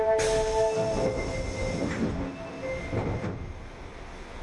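Tanimachi Line subway car with a Hitachi GTO inverter running: the inverter's chord of steady whining tones cuts out about a second in, as a rush of noise starts. What remains is the train's rolling rumble, slowly getting quieter.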